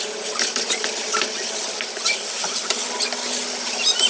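Wooden spatula stirring and scraping a thick mass of sticky glutinous rice in a nonstick pan, giving irregular wet clicks, smacks and scrapes as the rice is cooked down until stiff and chewy. A short high chirp sounds near the end.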